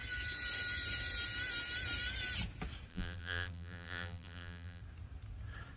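Cordless electric precision screwdriver running with a steady high whine for about two and a half seconds, then stopping abruptly; faint small ticks follow.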